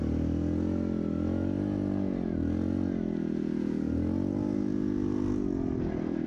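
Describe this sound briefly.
Yamaha Grizzly ATV's single-cylinder engine running while riding, its pitch rising and falling over and over as the throttle comes on and off.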